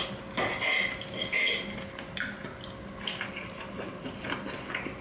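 Steel knife and fork scraping and clinking against a ceramic plate while cutting a tender braised beef short rib: three short scrapes in the first two seconds, then only faint small clicks.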